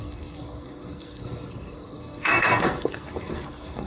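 A stainless-steel ladle in a pot of thick soup clanks loudly against the stainless-steel pot once, about two and a half seconds in, with a brief metallic ring. A few lighter knocks follow.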